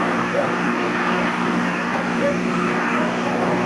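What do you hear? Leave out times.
Robinson R22 helicopter running close by, its piston engine and main rotor making a steady, even drone as it lifts off the grass.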